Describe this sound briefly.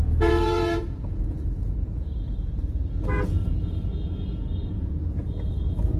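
City road traffic: a steady low rumble of engines and tyres, with car horns honking again and again in short toots from several vehicles.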